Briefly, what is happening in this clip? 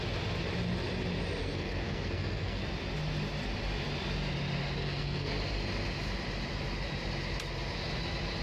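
Steady rumble of road traffic and nearby vehicle engines, with two faint knocks.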